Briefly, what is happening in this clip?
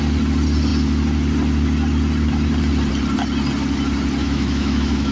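Car engine running and tyre noise on a wet road, heard from inside the cabin while driving: a steady low hum.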